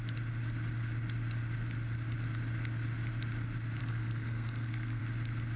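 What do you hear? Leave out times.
Motorcycle engine running steadily at cruising speed, with steady wind and road noise.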